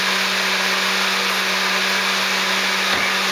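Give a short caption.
Countertop blender running steadily at high speed, blending frozen fruit and juice into a smoothie: a loud, even rushing whir with a steady low hum underneath.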